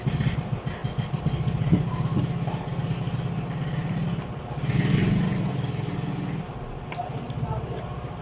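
A small engine running steadily, swelling louder for about a second and a half around the middle, with a few light clicks of fingers against plates.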